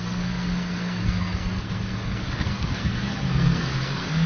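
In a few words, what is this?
motorboat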